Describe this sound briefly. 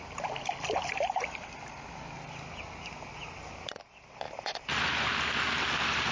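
Water sloshing and small splashes as a largemouth bass is let go by hand in shallow water.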